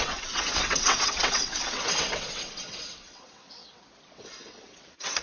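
A sudden clattering, shattering crash that starts at once and dies away over about three to four seconds, with a shorter burst near the end.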